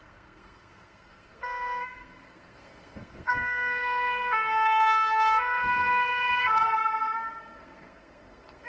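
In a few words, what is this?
siren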